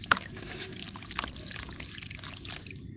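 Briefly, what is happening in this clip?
Wet ash blocks crushed and crumbled by hand in a tub of water: dense crunching and crackling with drips and splashes throughout.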